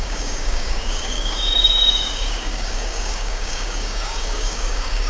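Forest ambience: a steady hiss with short high chirps recurring, and one clear high whistled note lasting about a second and a half, starting about a second in.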